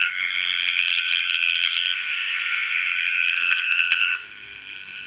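Tree frogs calling in a dense, steady, high-pitched chorus. It drops off suddenly near the end for about a second, then starts up again.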